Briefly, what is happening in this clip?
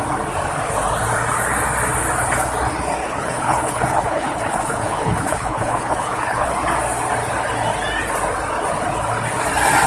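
Steady rush of river water running over a line of rocks and small rapids, with a high insect buzz above it.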